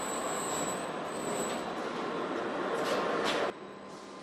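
Steady machinery noise on a car assembly line, with a couple of brief high hisses about three seconds in; the noise drops abruptly to a quieter level near the end.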